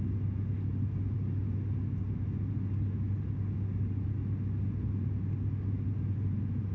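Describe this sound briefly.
Cabin drone of an ATR 72-600 turboprop in flight, heard inside the cabin: a steady, loud low hum from the six-bladed propellers with a rush of engine and airflow noise, unchanging throughout.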